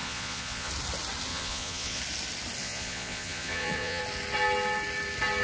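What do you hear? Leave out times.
Splashing fountain water.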